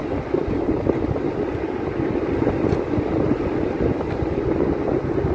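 Steady running noise of a vehicle travelling along a road: an even engine and road rumble.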